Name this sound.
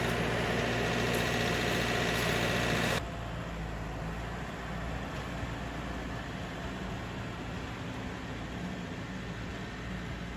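tractor engine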